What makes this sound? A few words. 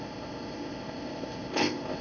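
room tone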